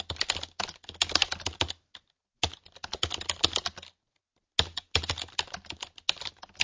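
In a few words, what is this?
clicking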